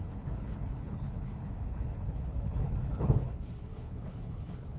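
Steady low rumble of the Twilight Express sleeper train running, heard inside the dining car, with a brief louder bump about three seconds in.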